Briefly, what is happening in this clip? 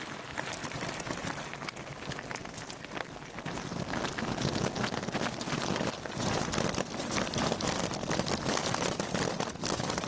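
Mountain bike descending a rough trail: a continuous crunching, rattling clatter of tyres over gravel, stones and roots, with the bike shaking, heard close up from a camera riding on the bike or rider.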